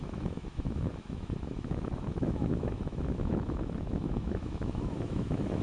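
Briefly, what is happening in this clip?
Wind buffeting the microphone in a steady low rumble, with surf breaking on the shore behind it.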